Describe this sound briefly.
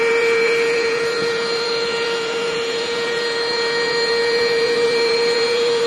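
Enolux LPMY-017 handheld dust-mite vacuum cleaner running as it is passed over bedding: a steady motor whine over the hiss of air.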